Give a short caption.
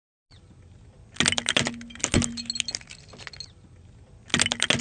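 A car tyre crushing brittle objects under its weight.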